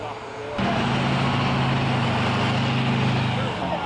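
A heavy motor vehicle running close by: a steady engine hum over a wash of road noise that starts suddenly about a second in and eases off just before the end.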